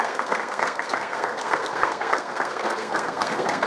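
Congregation applauding, a dense steady clapping.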